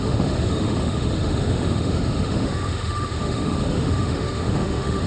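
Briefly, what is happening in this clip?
Honda VFR Interceptor's V4 engine running steadily as the motorcycle rides along a dirt forest track, under a dense rush of wind and road noise.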